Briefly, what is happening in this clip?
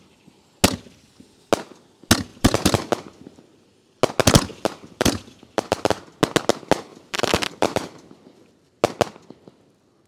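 A volley of triple-break aerial artillery shells.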